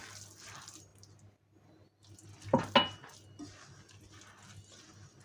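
Hand kneading a crumbly oat, walnut and flour cookie dough in a glass bowl: soft rustling and squishing. About two and a half seconds in there are two sharp knocks, the second with a brief ring.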